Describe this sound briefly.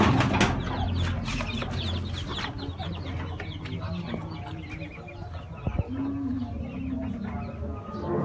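Muscovy ducks and other poultry in a farmyard pen.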